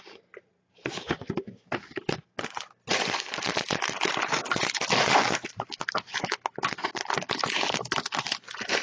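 Foil wrapper of an Upper Deck Trilogy hockey card pack crinkling and tearing as it is torn open, a dense crackle from about two and a half seconds in. Before that come scattered light clicks and rustles of cards being handled.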